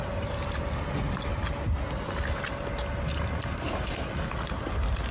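People eating at a table: chewing, with scattered small clicks of cutlery on plates and a steel pan, over a low rumble.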